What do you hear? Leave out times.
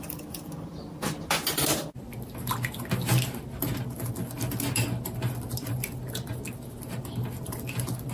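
A plastic spoon stirring and scraping a thick miso sauce in a glass bowl, with many light clicks against the glass.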